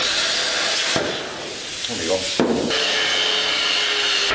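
Hypertherm plasma cutter hissing as it cuts steel. A little past halfway it gives way to an angle grinder running against steel with a steady whine.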